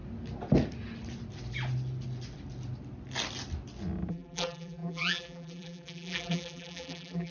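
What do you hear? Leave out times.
Plastic trading-card sleeve packaging being handled and torn open.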